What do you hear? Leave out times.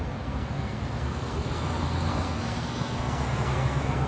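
Road traffic: a steady low rumble of passing vehicle engines, rising and falling as they speed up and slow down.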